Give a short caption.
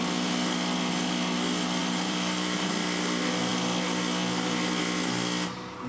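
Breville Dual Boiler espresso machine's vibratory pump running with a steady buzz while pulling an espresso shot.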